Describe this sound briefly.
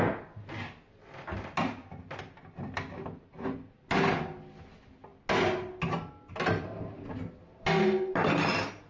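Screwdriver turning a screw in a microwave oven's sheet-metal casing: a run of irregular small clicks and scrapes.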